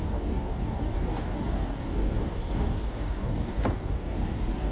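Ocean surf breaking on the beach, mixed with wind rumbling on the microphone: a steady low rumble with a couple of faint clicks.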